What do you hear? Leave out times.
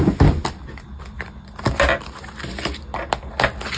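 Clear plastic binder pouches and cash envelopes crinkling and rustling as they are handled. Several sharp clicks and knocks come in between.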